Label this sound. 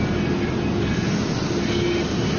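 truck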